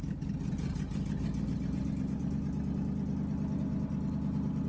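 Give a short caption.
The 1960 International B170 grain truck's engine running steadily.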